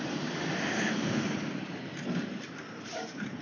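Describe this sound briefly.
Garbage truck's engine running.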